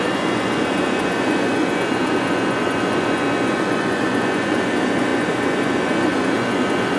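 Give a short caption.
Takisawa TC-4 CNC lathe running, a steady machine hum and rush with several constant high whines over it.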